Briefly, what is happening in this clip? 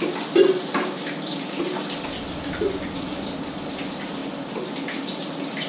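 Patties frying in a pan, sizzling and crackling steadily.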